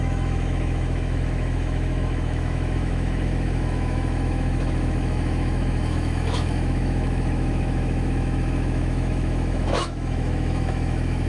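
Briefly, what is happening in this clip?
Mahindra 1626 compact tractor's diesel engine idling steadily, with a few sharp knocks over it.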